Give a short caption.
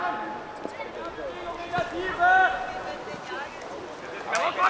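Voices shouting calls across an open football pitch during play.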